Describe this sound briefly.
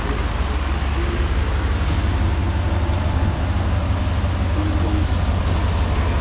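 A 2017 Cadillac Escalade's 6.2 L V8 idling steadily with the hood open, a low even engine hum.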